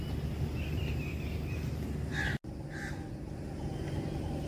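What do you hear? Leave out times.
Short bird calls, a few times over a steady low outdoor background rumble.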